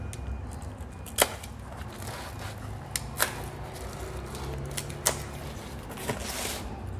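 A utility knife cutting through plastic packing straps: a handful of sharp, irregular clicks and snaps, with a brief scraping rustle near the end.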